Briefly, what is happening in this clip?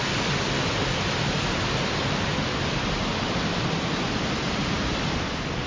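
Waterfall and cascading mountain-stream water making a steady, loud rushing noise.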